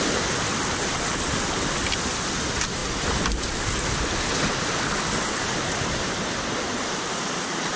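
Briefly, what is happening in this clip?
Whitewater rapids rushing around a kayak, heard close to the water, with a few sharp splashes from paddle strokes.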